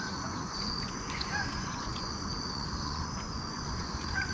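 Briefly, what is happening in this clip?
Steady high insect chorus over a low outdoor rumble.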